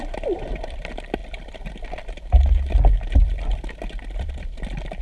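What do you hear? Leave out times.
Underwater ambience picked up by the diving camera.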